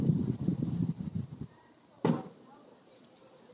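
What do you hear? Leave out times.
Aerial firework shells bursting: three sharp bangs.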